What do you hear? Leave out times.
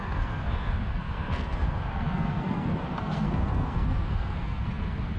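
Wind buffeting the microphone of a camera riding along a concrete path, over the rolling noise of wheels on the concrete, with a few sharp clicks as the wheels cross joints in the slab.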